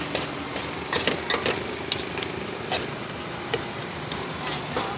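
Metal spoons clinking and scraping against a wide aluminium wok in irregular strokes as corn kernels are stir-fried, over a steady engine-like hum.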